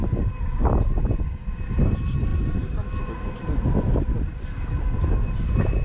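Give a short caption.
Strong wind buffeting the microphone in gusts, with a steady hum of several held high tones underneath.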